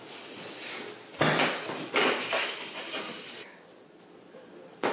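Three sharp impact hits from a staged fistfight: two close together about one and a half seconds in, each trailing off over a second or so, and a third, shorter one near the end.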